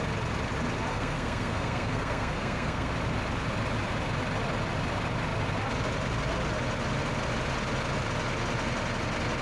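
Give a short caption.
Diesel semi-truck tractor engine running steadily at low speed.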